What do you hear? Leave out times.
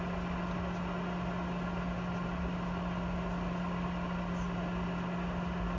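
Steady cabin drone inside a Boeing 717-200 taxiing, its rear-mounted jet engines at idle, with a strong low hum that holds at one pitch. A few faint clicks come through now and then.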